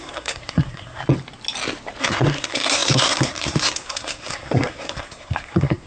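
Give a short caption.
Dogs and a woman crunching and chewing Gorebap, a dry puffed whale-shaped cracker snack, in irregular crisp crunches and clicks, thicker in a few spells.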